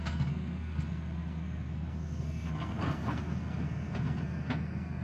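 Tata Hitachi crawler excavator's diesel engine running steadily under load while it digs, with several sharp knocks of bucket and rock, a cluster of them about two and a half seconds in.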